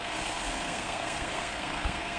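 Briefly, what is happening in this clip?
Fire pump engine running steadily at a constant pitch and level, supplying the hose lines in a fire-attack drill.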